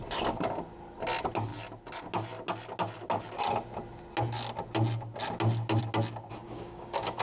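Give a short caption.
Ratchet wrench clicking in quick, irregular runs while loosening the bolts that hold a rack onto a snowmobile, with metal knocks between runs.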